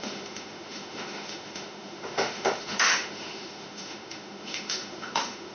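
Sharp taps and clicks of eggs being cracked against a plastic mixing bowl and the shells handled, a few at a time, the loudest about three seconds in.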